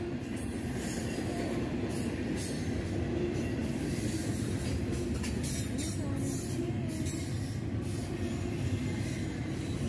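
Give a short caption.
Double-stack container well cars of a freight train rolling past close by: a steady low rumble of steel wheels on rail, with irregular sharp high squeaks and clanks.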